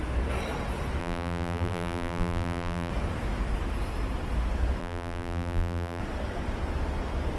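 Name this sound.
traffic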